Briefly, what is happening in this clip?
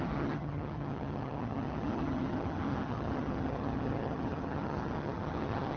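Single-car diesel railcar approaching slowly, its engine running with a low hum under a steady rushing noise.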